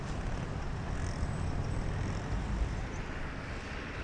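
Outdoor city background: a continuous low rumble of road traffic, with no distinct event standing out.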